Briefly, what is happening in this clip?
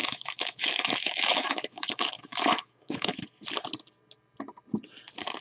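Foil wrapper of a football trading card pack being torn open and crinkled.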